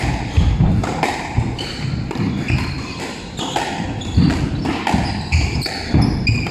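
Squash rally: the rubber ball is struck by rackets and smacks off the court walls and floor in a quick, irregular series of sharp hits, with short high squeaks from court shoes on the wooden floor.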